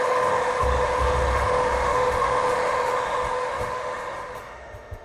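KitchenAid Heavy Duty bowl-lift stand mixer running at steady speed, its motor humming as the wire whip beats butter-and-sugar cake batter while eggs are worked in. The sound dies away between about three and a half and four and a half seconds in.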